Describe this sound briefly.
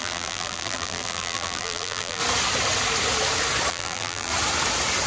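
Steady splashing of water from the Fontaine des Éléphants pouring into its stone basin.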